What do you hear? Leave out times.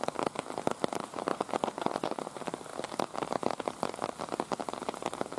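Steady rain: a dense, unbroken spread of drops striking close by, with no rhythm or tone.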